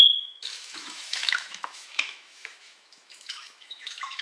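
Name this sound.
pet food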